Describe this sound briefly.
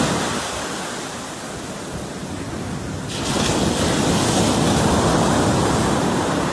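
Ocean surf breaking on a sandy beach.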